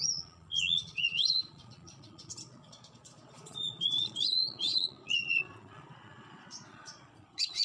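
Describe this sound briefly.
Oriental magpie-robin singing in repeated bouts: each is a fast run of rattling notes mixed with short whistled phrases that slur up and down, with short pauses between the bouts.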